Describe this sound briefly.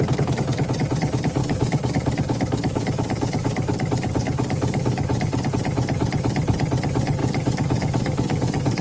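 A motor running steadily with a rapid, even mechanical clatter.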